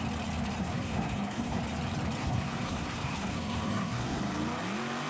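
Supercharged big-block V8 of a mud-race truck running loud at the starting line, then revving up as the truck launches, its pitch climbing from about three seconds in.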